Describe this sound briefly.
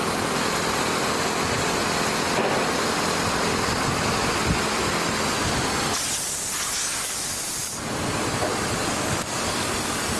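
An engine running steadily.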